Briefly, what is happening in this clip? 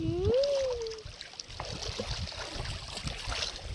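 Wind buffeting the microphone over sloshing seawater.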